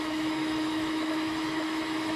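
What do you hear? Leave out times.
Electric stand mixer running at one steady speed, its beaters whipping egg-white meringue: a constant motor hum and whine.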